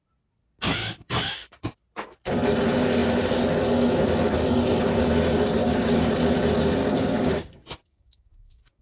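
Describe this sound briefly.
A few sharp knocks.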